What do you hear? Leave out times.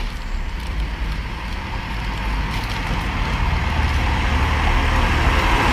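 Road traffic noise picked up outdoors by a phone microphone: a steady low rumble with a hiss over it, growing gradually louder.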